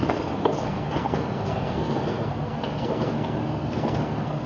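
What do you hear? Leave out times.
Adco 15D105 horizontal cartoner running: a steady mechanical clatter of many quick clicks over a constant hum as it moves cartons along.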